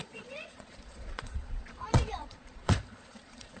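Two sharp knocks, under a second apart, from hand work on a stone wall laid in mud mortar.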